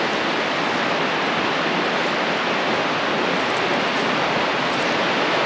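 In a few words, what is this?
stream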